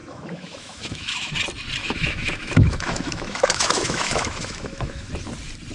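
Water lapping and splashing against a plastic kayak hull, with small clicks and knocks from gear on the boat. There is one sharp, loud knock on the hull about two and a half seconds in.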